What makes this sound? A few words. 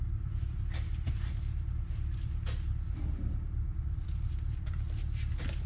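machine hum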